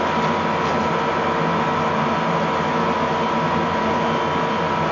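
Steady machine hum with a few faint fixed tones, unchanging throughout.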